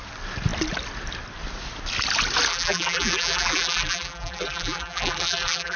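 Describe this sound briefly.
Large hooked Atlantic salmon thrashing in shallow water at the river's edge, splashing in repeated bursts.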